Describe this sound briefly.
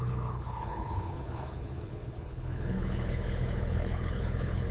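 Volvo FH16 520's 16-litre straight-six diesel with an open exhaust pipe, heard from inside the cab: it pulls hard.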